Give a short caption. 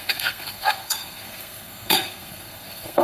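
A metal spoon scraping and pressing cottage cheese through a fine wire-mesh sieve. It makes soft repeated scrapes, with a few sharper clicks of metal on the sieve or the glass bowl.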